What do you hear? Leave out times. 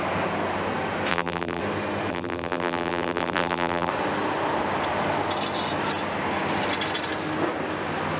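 Kiesel KMC 600 demolition excavator's Isuzu six-cylinder diesel running steadily under hydraulic load as the boom moves.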